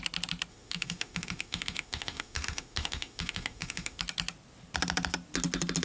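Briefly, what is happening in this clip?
Asus ROG Azoth mechanical keyboard with factory-lubed ROG NX Red linear switches being typed on, a fast run of sharp keystroke clacks with a couple of short pauses.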